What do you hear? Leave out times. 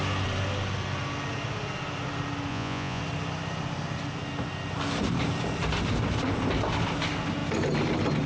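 Doosan DX235LCR excavator working.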